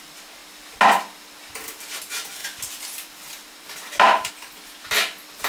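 Hand work on wood at a bench: two sharp knocks about half a second in and again about three seconds later, then a few softer taps and light rustling, as an oak edge-banding strip is fitted and pressed against the edge of a spruce plywood board.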